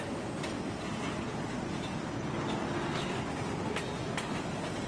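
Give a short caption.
Freight train of tank cars and empty centerbeam flatcars rolling past: a steady rumble of wheels on rail, with irregular sharp clicks as the wheels cross rail joints and a faint, brief wheel squeal now and then.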